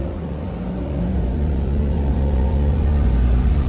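Dehumidifier running with a steady mechanical hum, drying out a water-soaked bathroom wall; it grows louder about a second in.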